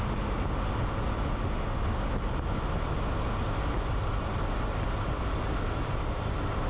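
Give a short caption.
Steady running noise of a vehicle on the move.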